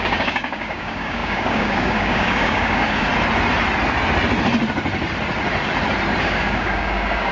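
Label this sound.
train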